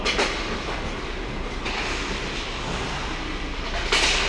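Ice hockey skates scraping and carving on rink ice over the steady hum of an indoor rink, with a sharp clack just after the start and a short, hissing skate-like scrape about four seconds in.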